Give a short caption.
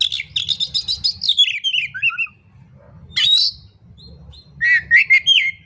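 Oriental magpie-robin singing loudly, about a dozen short phrases of rapid stuttered notes, each ending in falling whistled glides, with brief pauses between them.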